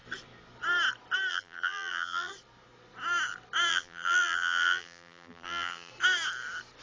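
A baby babbling in a string of short, high-pitched syllables, each rising and falling in pitch, in the rhythm of talk.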